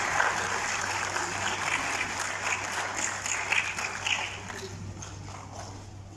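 Audience applauding, the clapping gradually dying away over the last couple of seconds.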